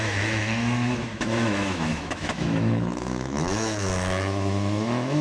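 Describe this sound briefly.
Rally car's engine as it slows for a tight hairpin.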